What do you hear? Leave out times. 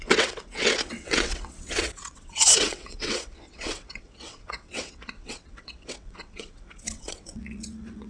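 Close-miked ASMR eating.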